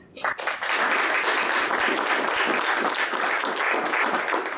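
Audience applauding: many people clapping, starting sharply about half a second in and holding steady, beginning to die away near the end.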